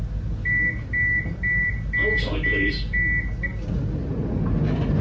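Tram door warning beeper: a run of about seven short, high beeps of one steady pitch, roughly two a second, stopping about three and a half seconds in. A steady low hum from the tram runs underneath.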